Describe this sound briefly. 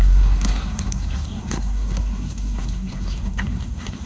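Kittens chewing small fish: an irregular run of small crunches and clicks.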